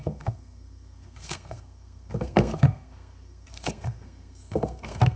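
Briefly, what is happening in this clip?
Rubber spatula folding thick scone batter in a glass mixing bowl.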